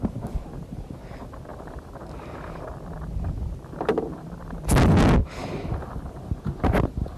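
Wind buffeting the microphone in a steady low rumble, with a loud thump a little over four and a half seconds in and a shorter one about two seconds later.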